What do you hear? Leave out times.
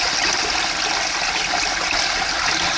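Steady, even hiss of running water, like a small stream trickling.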